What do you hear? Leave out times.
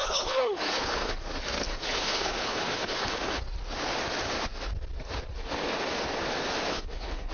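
Whitewater rapids rushing around a rowed boat, with wind gusting on the microphone.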